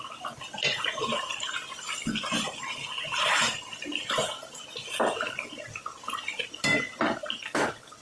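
Chicken karahi gravy bubbling and sizzling in a metal karahi, with a wooden spatula stirring and knocking against the pan several times, mostly in the second half.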